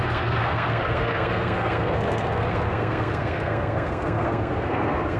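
Three Hawker Sea Fury piston-engined fighters flying past in formation, their propeller engines making a loud, steady, deep drone that eases slightly in the second half.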